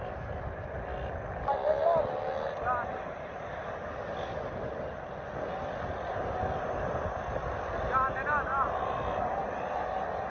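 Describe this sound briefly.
Several small motorcycle engines running as the bikes ride along the road, with wind rumbling on the microphone. The pitch rises and falls at times as the engines are revved.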